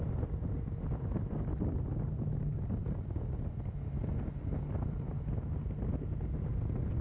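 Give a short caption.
Wind rushing over the microphone with the BMW S1000XR's inline-four engine running underneath as the motorcycle cruises. The engine note holds steady.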